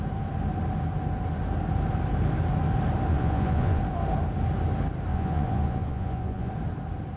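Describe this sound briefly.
Boat engine running steadily: a continuous low rumble with a steady tone over it.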